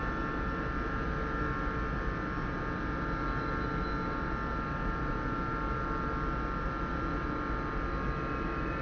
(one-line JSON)
{"title": "Hopfenstraße, München, Deutschland - office building air conditioning at night (outside)", "date": "2020-07-06 23:14:00", "latitude": "48.14", "longitude": "11.56", "altitude": "536", "timezone": "Europe/Berlin"}